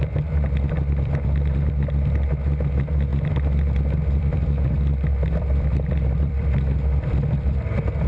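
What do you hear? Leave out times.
Mercury 2.5 EFI V6 two-stroke racing outboard running at full throttle, loud and close.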